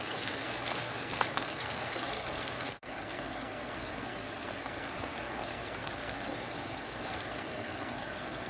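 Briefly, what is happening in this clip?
Eggs frying in a nonstick pan: a steady sizzle with small crackles.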